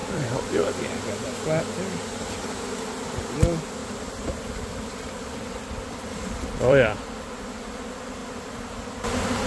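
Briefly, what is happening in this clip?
Swarm of honey bees buzzing steadily around an open hive as they are shaken in from a box, with scattered light knocks and taps.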